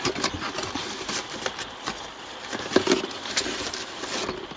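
Hands handling a small corrugated-cardboard box and its card and string ties: rustling with many small scratches and clicks.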